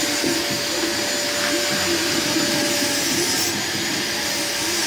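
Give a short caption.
Electric angle grinder running steadily against a metal exhaust pipe: a constant motor whine over a hiss of grinding.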